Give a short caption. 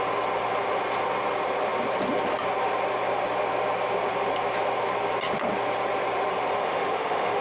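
Steady room hum with light handling of cotton candle wick.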